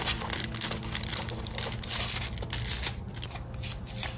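Crinkling and rustling of a thin translucent paper sleeve and a sticker sheet being handled, with many small sharp crackles.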